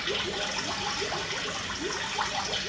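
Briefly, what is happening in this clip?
Aquarium water trickling and bubbling faintly and steadily, a constant patter of small bubbling blips.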